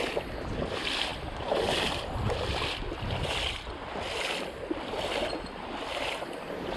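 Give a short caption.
Mountain stream water rushing steadily.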